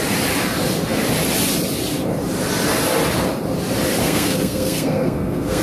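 A sponge eraser wiping a chalkboard in repeated rubbing strokes, a scratchy hiss that comes and goes with short pauses between strokes.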